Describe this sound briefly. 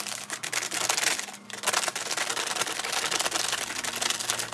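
A crumpled sheet crinkling and rustling in many small crackles as a gloved hand presses and dabs it against a wet spray-painted canvas to texture the paint.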